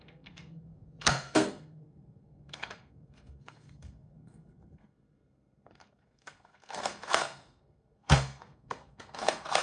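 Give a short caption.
Sharp plastic clacks of toy foam-dart blasters being worked by hand: about a dozen clicks and snaps, spaced irregularly.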